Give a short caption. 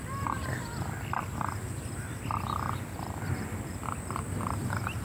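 Demoiselle cranes calling: an irregular string of short, fairly quiet calls, some single and some in brief runs, coming throughout.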